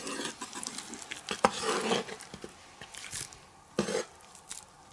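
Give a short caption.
Cleaver slicing and sawing through a large carp's flesh and skin on a wooden cutting board: repeated scraping strokes with short pauses between them, and a few sharp knocks of the blade on the board.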